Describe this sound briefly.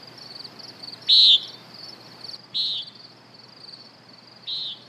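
Evening nature ambience: insects trilling steadily at a high pitch.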